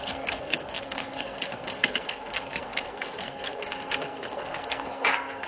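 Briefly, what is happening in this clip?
Level crossing warning bell ringing rapidly over a steady tone.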